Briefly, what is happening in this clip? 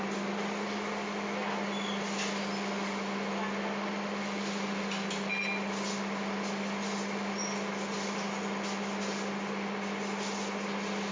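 Scania K230UB bus's five-cylinder diesel idling steadily while the bus stands still, a constant drone heard from inside the passenger cabin. Scattered light clicks and knocks from the cabin come over it.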